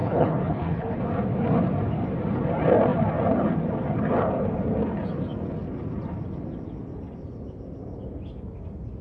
延平路一段546巷7弄, Hsinchu City - sound of birds and Fighters
sound of birds, Fighters take off, Dog sounds, Zoom H2n MS+XY
Hsinchu City, Taiwan, 15 September